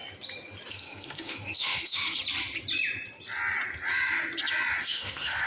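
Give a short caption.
House sparrows chirping: a quick run of short, high chirps.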